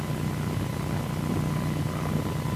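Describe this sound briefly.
Steady low droning hum with a faint steady high tone above it, with no clicks or changes.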